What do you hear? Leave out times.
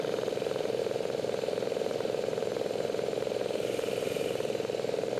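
Go-kart engines idling on the starting grid, a steady drone.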